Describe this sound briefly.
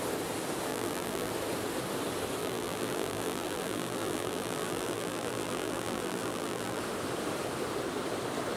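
Multnomah Creek rushing and splashing white over rocks, a steady, dense rush of water.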